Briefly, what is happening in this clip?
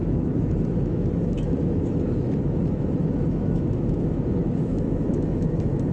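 Airliner cabin noise beside the wing: the jet engines and rushing air make a steady low rumble during final approach.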